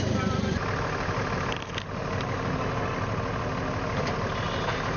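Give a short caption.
Heavy vehicle engines, a bus and a truck, running and passing close by, with people's voices talking over them throughout.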